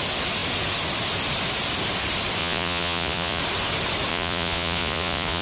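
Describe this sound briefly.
Loud, steady rushing noise from a Geringhoff maize header on a combine harvesting corn: stalks and leaves thrashing and brushing past the header snouts close to the microphone, with a low machine hum underneath.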